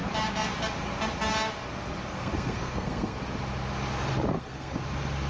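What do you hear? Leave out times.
Street traffic heard from a moving vehicle: steady engine hum and road rumble.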